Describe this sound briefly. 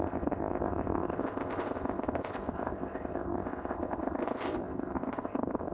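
Distant SpaceX Falcon 9 v1.1 rocket's nine Merlin 1D engines during ascent: a steady loud rumble with sharper crackles now and then.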